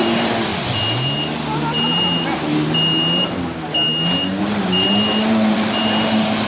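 Jet ski engine running, its pitch falling and rising with the throttle, with a high beep repeating about once a second.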